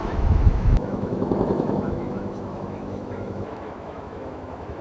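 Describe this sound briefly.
A steady engine drone.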